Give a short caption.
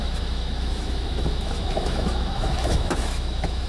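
Steady low hum of an idling car, with scattered knocks and rustles from the jostled body camera.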